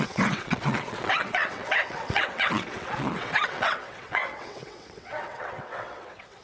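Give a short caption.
Scottish Terrier giving short, repeated play barks while chasing a football, in bursts with pauses between them.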